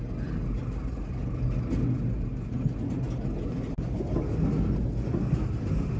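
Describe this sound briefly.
Engine and running noise inside the cab of a small motor vehicle driving along a narrow-gauge railway track: a steady low drone that continues evenly throughout, with a few faint clicks.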